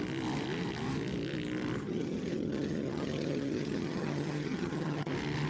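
Several motocross bike engines revving up and down as the riders race the dirt track, their pitches rising and falling and overlapping. About five seconds in, the sound drops out for an instant.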